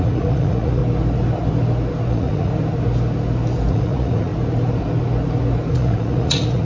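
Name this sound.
room hum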